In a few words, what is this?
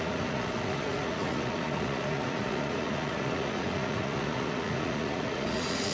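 electrical hum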